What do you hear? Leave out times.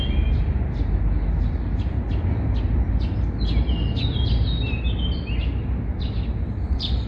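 Small songbirds chirping in quick runs of short high notes, over a steady low background rumble.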